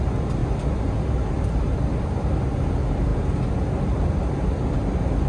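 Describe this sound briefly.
Airbus A320 cabin noise during the descent to land: a steady, even rush of airflow and engine drone that stays at one level throughout.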